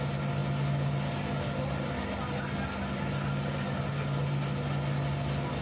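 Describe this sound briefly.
Volute screw press sludge dewatering machine running: a steady low electric drive hum over mechanical noise.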